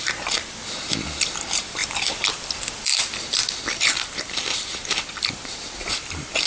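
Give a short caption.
Close-miked chewing of crisp raw celery dipped in creamy dip: a string of sharp, wet crunches.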